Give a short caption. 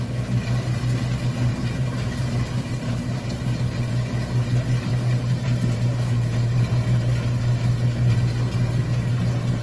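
1957 Blackstone 350 automatic washer running mid-cycle: a steady low motor hum with a faint wash of water noise.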